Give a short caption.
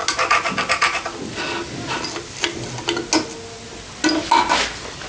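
Small steel parts and hand tools handled on a workbench.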